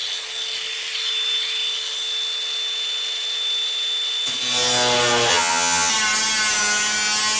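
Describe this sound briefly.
DeWalt 20V Max cordless angle grinder with a 4-1/2 inch cut-off wheel.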